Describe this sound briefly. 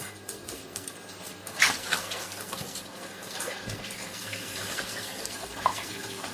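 Water running from a kitchen tap into the sink, steady, with a few sharp clinks and knocks.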